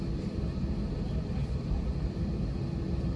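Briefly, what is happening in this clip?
Steady low cabin rumble of an Airbus A320 taxiing with its engines at idle, with a steady hum running through it.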